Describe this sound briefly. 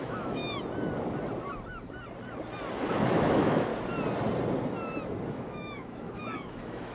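Small waves washing in on a shoreline, with songbirds chirping in short, quick notes over them.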